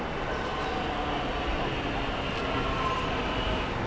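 Metro X'trapolis electric multiple unit running into the platform: a steady rumble of wheels on rail with a thin whine over it.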